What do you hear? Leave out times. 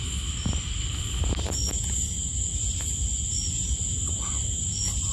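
Evening insect chorus: a steady high-pitched trilling.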